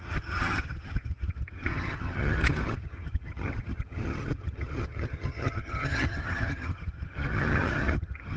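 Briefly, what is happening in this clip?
Motocross bike engine heard from on board, its revs rising and falling repeatedly through the gear changes and corners, with heavy wind noise on the microphone.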